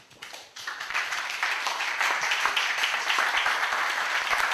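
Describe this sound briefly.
Audience applauding.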